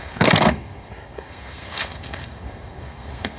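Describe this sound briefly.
Plastic trim around a car's windscreen cowl being handled.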